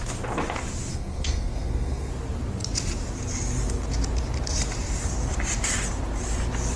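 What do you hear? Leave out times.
A paper comic book being opened and its pages turned by hand: paper rustling and crinkling in short bursts with a few sharp clicks.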